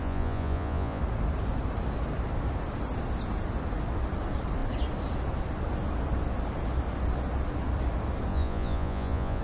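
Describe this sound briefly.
Birds calling.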